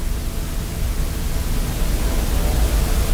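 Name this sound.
noise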